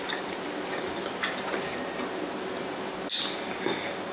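Hands picking through seafood boil in a plastic food container: a few faint clicks, then one sharp click about three seconds in and a smaller one just after.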